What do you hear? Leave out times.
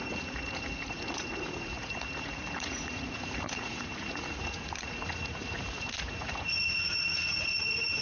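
Stew simmering in a wok over a wood fire, with scattered pops and crackles.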